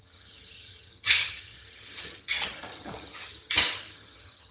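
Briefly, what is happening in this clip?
Hand caulking gun dispensing construction adhesive.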